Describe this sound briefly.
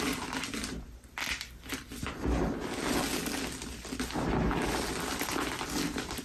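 Hands squeezing and crumbling reformed gym chalk.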